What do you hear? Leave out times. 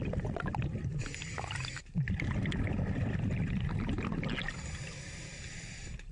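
Scuba diver's regulator breathing underwater.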